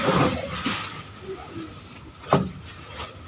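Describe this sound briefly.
A few scattered knocks and faint rustling from a cow shifting in its wooden stall, with a faint steady high tone underneath.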